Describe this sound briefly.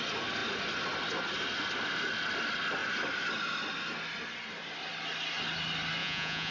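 Locomotives at a railway station.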